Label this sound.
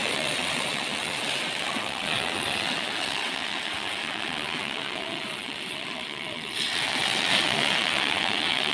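ocean surf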